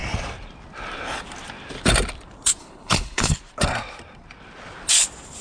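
Pneumatic coil roofing nailer firing a series of sharp shots at uneven intervals, driving nails through metal drip edge at the roof eave.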